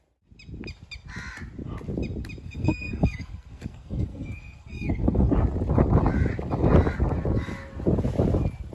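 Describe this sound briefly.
Birds calling in a rural farmyard.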